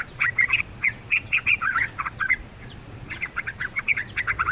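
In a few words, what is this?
bulbul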